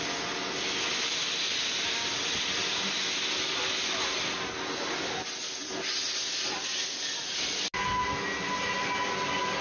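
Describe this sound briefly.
Machine-shop noise from CNC lathes and machining centres running: a steady hiss with faint whining tones.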